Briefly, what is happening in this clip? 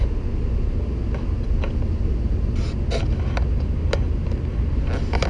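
Steady low rumble inside a Shinkansen carriage standing at the platform.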